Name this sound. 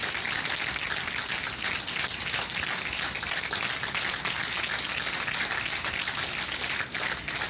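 applause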